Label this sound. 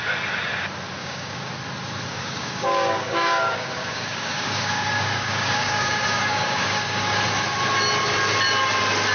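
freight train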